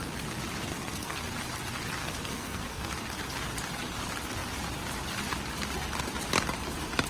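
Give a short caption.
Steady rain falling on a city street.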